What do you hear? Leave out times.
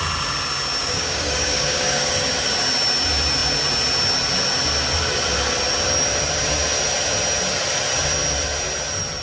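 Belt grinder running while a steel hatchet head made from truck spring steel is ground against the abrasive belt: a steady grinding hiss over the motor's hum.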